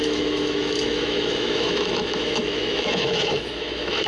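Excavator engine and hydraulics running with a steady hum, with a toothless grading bucket scraping hard, gravelly dirt off the pit wall. The machine is labouring in the hard ground, and the hum drops in level about three and a half seconds in.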